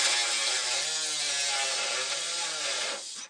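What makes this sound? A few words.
power saw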